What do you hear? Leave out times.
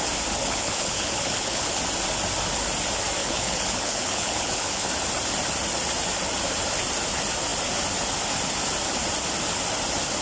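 Small waterfall, two thin streams of water falling over a rock face and splashing into a shallow pool: a steady, even rush of falling water that does not change.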